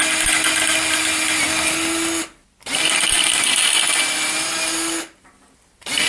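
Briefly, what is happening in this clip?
Electric drill boring into a wooden block. It starts with a quieter run whose whine climbs in pitch as it spins up.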